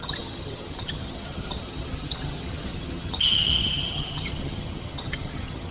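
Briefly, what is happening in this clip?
Bathroom faucet dripping: faint scattered drips and clicks.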